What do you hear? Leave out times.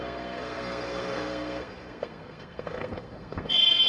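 Motor scooter running through traffic.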